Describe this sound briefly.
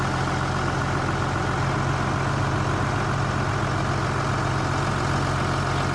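New Holland T6050 tractor's diesel engine running at a steady speed while its front loader is raised and lowered.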